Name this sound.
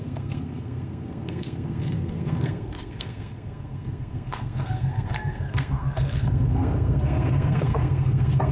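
plastic wrap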